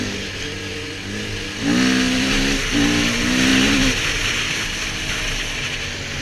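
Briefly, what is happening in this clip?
KTM enduro motorcycle engine heard from on the bike while riding a rough lane.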